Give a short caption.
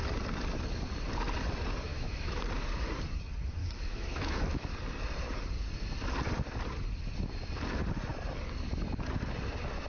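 Mountain bike ridden fast downhill: wind rushing over the camera microphone with tyre noise from the trail. It runs loud and unbroken, swelling and dipping in level all the way.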